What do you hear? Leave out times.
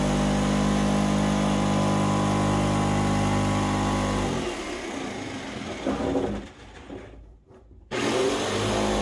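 Corded jigsaw cutting through a blue plastic 55-gallon barrel, the motor running at a steady pitch with the blade chattering through the plastic.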